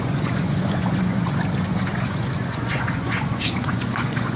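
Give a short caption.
Steady low hum of a distant motor, with faint scattered short chirps over it.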